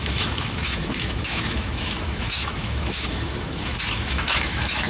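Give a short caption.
Aerosol can of Rust-Oleum 2X clear gloss spraying in a series of short hissing bursts, the first a little longer than the rest, as light sealing coats are applied.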